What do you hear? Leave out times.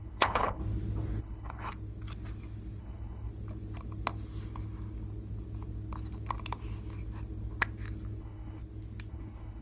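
Scattered clicks and taps of a small hard plastic case being handled.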